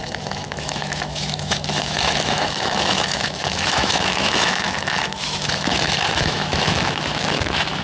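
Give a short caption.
Dry, set pure cement being crumbled and crushed by hand into a cement pot: a continuous gritty crackling and crunching.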